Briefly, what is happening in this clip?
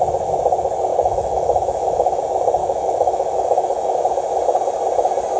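Electric drive motor and gearbox of a loaded RC dump truck running as it crawls over planks and up a dirt slope, a steady rough whirring noise.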